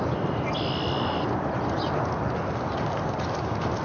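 Hoofbeats of a racehorse galloping on a dirt track, over a steady low background rumble. A brief high-pitched chirp sounds about half a second in.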